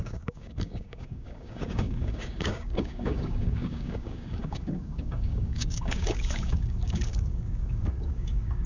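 Wind buffeting the microphone as a low rumble, with scattered knocks and rattles from handling a flathead on lip grips and releasing it over the side of a small aluminium boat.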